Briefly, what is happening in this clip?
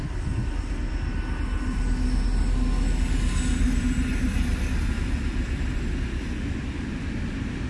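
Freight train passing at close range.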